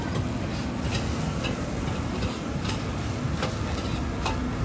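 Marinated pork skewers (moo ping) sizzling on a grill, with scattered light clicks as the bamboo skewers are handled and turned on the metal grate.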